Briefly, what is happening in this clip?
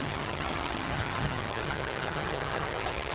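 Steady rush of a shallow creek running over stones.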